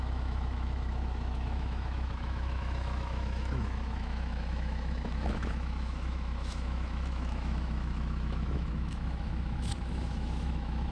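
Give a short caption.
Yamaha FZ6 motorcycle's inline-four engine idling steadily while the bike stands still.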